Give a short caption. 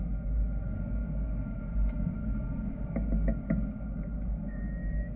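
Steady low rumble of wind rushing over a camera mounted on a hang glider's wing in flight.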